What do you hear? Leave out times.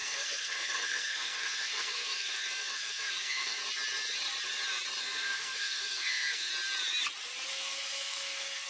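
Parkside PWS 125 E4 angle grinder cutting through a rusty steel bar with a thin cut-off disc: a steady, high-pitched grinding screech.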